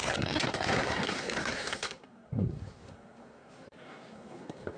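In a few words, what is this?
paper bag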